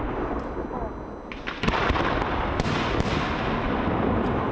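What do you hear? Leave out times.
Fireworks display at a fast pace: aerial shells and salutes bursting one after another in a dense, continuous barrage of bangs and crackle.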